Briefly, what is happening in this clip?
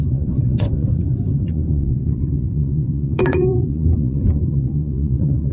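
Car cabin road noise as the car pulls away from a stop and gathers speed.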